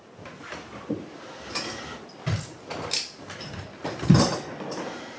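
Wooden chairs being pulled out and sat on: a series of irregular scrapes and knocks, with a heavier thump about two and a half seconds in and the loudest one about four and a half seconds in.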